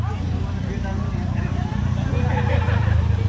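Motorcycle running at low speed, a steady low drone, with voices heard faintly around the middle.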